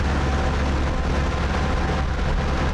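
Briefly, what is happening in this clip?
Model A Ford coupe's engine pulling the car down the road, heard from inside the cab. The revs climb.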